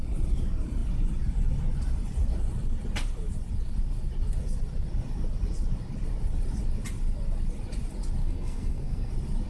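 Steady low rumble inside an Airbus A380 cabin as the aircraft taxis. Two short clicks stand out, about two and a half and six and a half seconds in.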